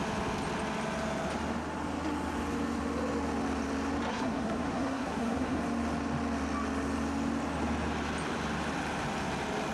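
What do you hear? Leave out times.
Hyundai Robex 1300W wheeled excavator's diesel engine running steadily while the machine digs into a sand pile with its bucket.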